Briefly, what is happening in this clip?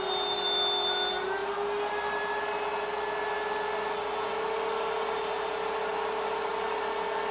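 CNC router table's router motor running steadily at high speed while its bit cuts a slot in plywood.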